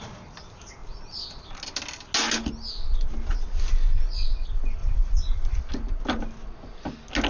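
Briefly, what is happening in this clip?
Metal toolpost parts being handled and set down on a lathe's cross-slide.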